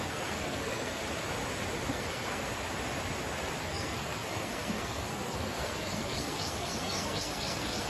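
Steady outdoor background hiss. Near the end a bird gives a quick run of about eight short, high, falling notes, about four a second.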